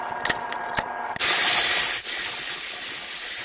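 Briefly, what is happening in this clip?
Sharp metallic taps and knocks of a hammer working a steel strip on a steel block.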